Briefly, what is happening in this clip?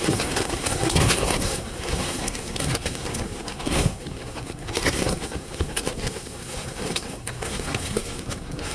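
Scattered light taps, clicks and rustles of ice-fishing line and tackle being handled over the ice hole, a few slightly louder knocks among them.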